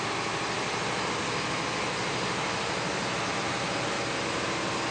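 Cummins QSM11 six-cylinder turbocharged marine diesel generator set running loud and steady at its governed 1500 rpm, the speed for 50 Hz output.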